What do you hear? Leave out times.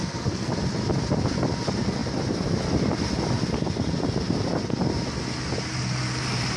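Suzuki outboard motor driving a rigid inflatable boat at speed, its steady engine note over rushing wind and water.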